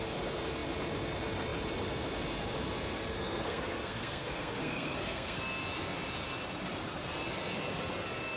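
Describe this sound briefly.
Handheld electric angle grinder running against a caboose's metal roof, grinding the old surface.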